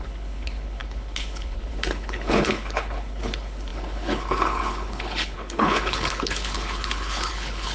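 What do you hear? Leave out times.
Small metal mesh strainer tapped and shaken to sift cookie crumbs, with parchment paper rustling and scattered sharp clicks over a steady low hum.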